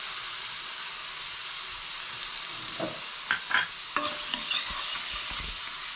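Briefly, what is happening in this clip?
Potatoes and spice paste sizzling in oil in a stainless steel kadai, with a steady frying hiss.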